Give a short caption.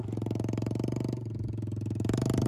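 Small 90cc Yamaha dirt-bike engine revving and easing off as the rider lifts the front wheel and holds wheelies.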